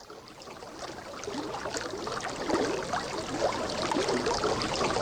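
Small stream babbling and splashing over rocks, fading in gradually from silence. Right at the end a Native American flute begins a held note.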